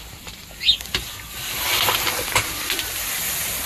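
A bird chirps once outside, about a second in, over faint rustling, scattered clicks and knocks of someone moving about and handling the camera in a small boat cabin, with a thump near the end.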